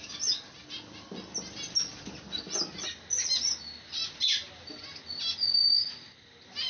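Small cage birds in an aviary, finches and parakeets, chirping with many short high calls while wings flap. There is a sharp click about four seconds in, and a single held high whistle shortly after.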